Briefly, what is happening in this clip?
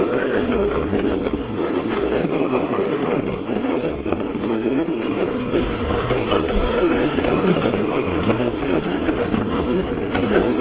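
Electric motor and gearbox of a 1/12-scale MN86K G500 RC car running, a steady whine with gear chatter and rattles from the chassis.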